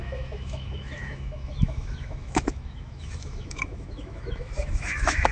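Chickens clucking faintly in the background, with two sharp knocks a little under a second apart, about two seconds in.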